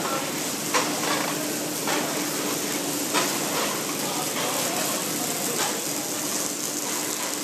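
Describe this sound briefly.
Silicon steel slitting line running.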